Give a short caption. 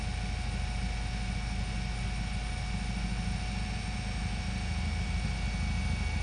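Helicopter engine and rotor noise heard from aboard the aircraft: a steady, even drone with a constant turbine whine over a low rumble.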